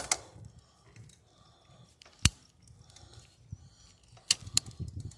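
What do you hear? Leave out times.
Bicycle rattling as it rolls over a paved trail.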